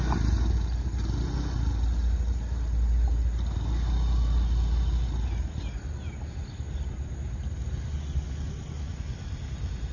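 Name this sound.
train horn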